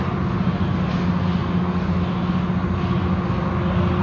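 Car wash machinery running steadily: a constant low hum over an even hiss.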